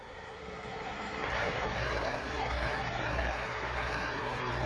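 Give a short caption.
Diesel passenger train approaching and passing close by, its engines humming with a low drone.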